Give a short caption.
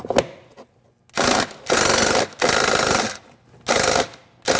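Small clicks, taps and rattles of hand tools and parts being handled.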